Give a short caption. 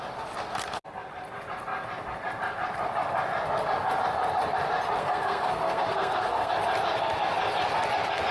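MTH RailKing O-gauge Alaska Railroad 0-6-0 model steam switcher and its freight cars running on three-rail track, a steady hum over a rattle of wheels on rail.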